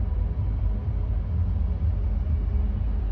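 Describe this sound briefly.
Steady, loud low rumble of a city street.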